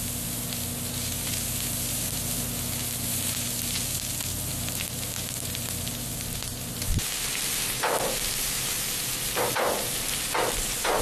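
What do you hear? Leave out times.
Beef burger patties sizzling on a hot grill.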